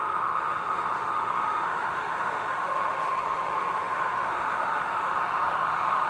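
G-scale model diesel locomotive running past on garden-railway track: a steady mechanical running hum with no breaks.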